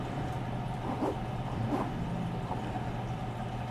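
Steady low hum with a faint tone in it, with a few soft rustling and zipper sounds as a fabric shoulder bag is opened by hand.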